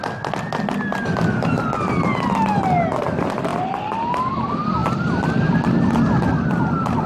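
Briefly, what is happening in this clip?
Emergency vehicle siren wailing in slow rising and falling sweeps.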